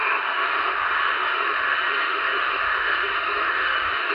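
Onboard sound system of an MTH HO-scale Union Pacific 4500 hp gas turbine locomotive model playing the turbine's running sound through the model's small speaker: a steady, even rush of noise like static, with a faint low hum underneath.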